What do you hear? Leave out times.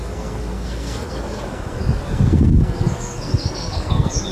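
A small bird singing in quick trills and runs of rapidly repeated high notes, over a low rumble with a few dull thumps.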